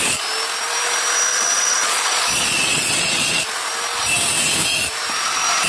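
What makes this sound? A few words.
angle grinder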